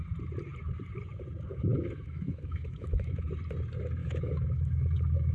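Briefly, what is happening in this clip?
Steady engine drone heard muffled through water, with a rapid pulsing to it and scattered dull thumps.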